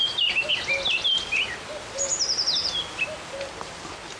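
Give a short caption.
Songbirds singing in woodland.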